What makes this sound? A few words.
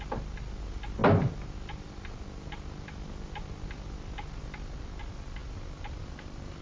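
clock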